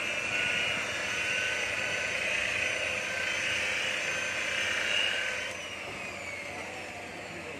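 Corded handheld electric rotary polisher with a round pad running against a car's painted door: a steady high whine. About five and a half seconds in it is switched off and the motor winds down, its pitch falling.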